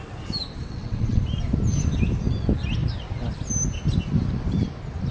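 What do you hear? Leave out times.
Small birds chirping and tweeting: many short, quick notes scattered throughout, most of them sliding down in pitch.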